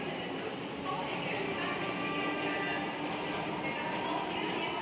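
A steady, loud rumbling noise with a woman's voice faintly under it.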